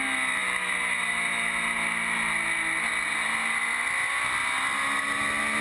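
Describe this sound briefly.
Triumph Daytona 675's three-cylinder engine at racing speed, its pitch climbing as it accelerates through the gears and dropping sharply a few times as it shuts off and changes down for corners.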